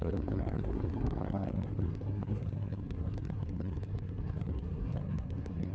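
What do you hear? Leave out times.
Harley-Davidson touring motorcycle's V-twin engine running steadily at highway cruising speed, with wind and road noise.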